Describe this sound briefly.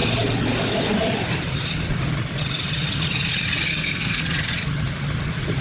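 Wood lathe motor running with a steady hum while a long-handled gouge cuts the spinning wooden vase. The cuts come and go in repeated passes, each a rush of scraping shaving noise over the hum.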